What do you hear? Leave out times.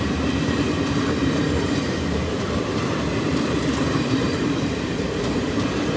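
Indian Railways WDP4 diesel locomotive passing with a deep engine hum.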